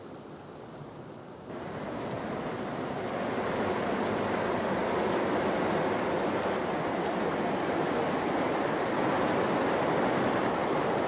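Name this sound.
dripping water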